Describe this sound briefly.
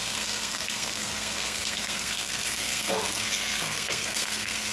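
Chicken breasts frying in olive oil and butter in a skillet: a steady sizzle with scattered small pops.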